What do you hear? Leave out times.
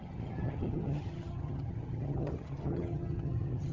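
Car engine and road noise heard from inside the moving car's cabin.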